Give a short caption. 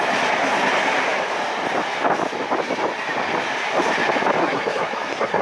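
Electric locomotive of an Indian Railways express sounding a long horn blast as it approaches at speed.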